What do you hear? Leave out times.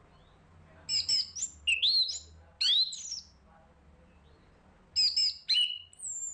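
Orange-headed thrush (anis merah) singing loudly in bouts of quick whistled phrases, several notes sliding down in pitch.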